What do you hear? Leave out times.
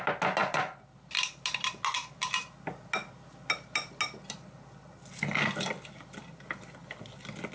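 Clicks, knocks and scraping of a plastic food chopper and a glass bowl being handled.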